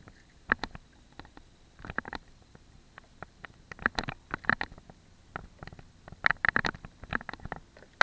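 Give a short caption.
Irregular clicks and knocks from fishing tackle and the plastic kayak being handled while a fish is reeled in, some single and some in quick clusters.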